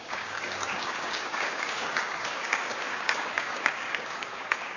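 Audience applauding: a steady patter of many hands clapping with some louder single claps standing out, thinning out near the end.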